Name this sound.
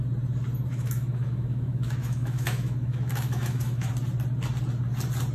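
paper bag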